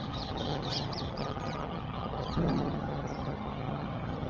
Jhokan Bagh, Jhansi, Uttar Pradesh, Inde - Atmosphere of Jhansi after the sunset